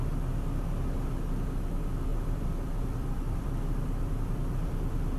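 Steady cockpit noise of a Cessna Citation CJ4 business jet in the climb: an even, low rumble of slipstream and its twin turbofan engines, with a faint steady hum.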